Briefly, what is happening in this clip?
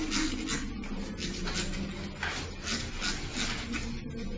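Hand trigger spray bottle misting water.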